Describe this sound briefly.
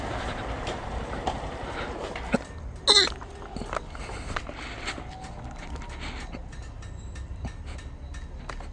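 Motorcycle riding noise fading away as the bike slows to a stop, leaving a low, steady rumble.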